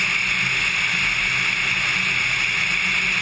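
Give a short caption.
Cessna 182 light aircraft in steady flight: its piston engine and propeller make a constant drone under a loud, even hiss of rushing air.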